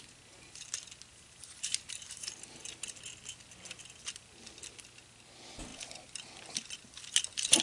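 Plastic Transformers action figure being handled and transformed: scattered light clicks and rattles of its plastic parts and joints, with a soft thump about five and a half seconds in.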